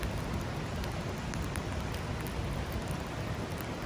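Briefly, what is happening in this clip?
Wood campfire burning under a grill of roasting chicken.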